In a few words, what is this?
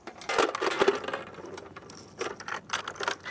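ammunition belt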